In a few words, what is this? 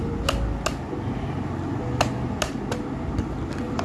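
sieve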